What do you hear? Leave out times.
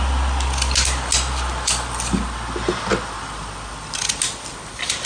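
Small kitchen knife slicing through a raw peeled potato held in the hand: short, crisp snipping cuts that come in several quick clusters.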